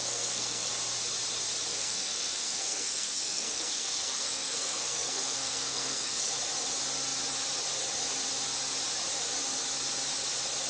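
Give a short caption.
Mazak VTC vertical machining centre cutting a deep countersink into stainless steel plate, under a loud steady hiss.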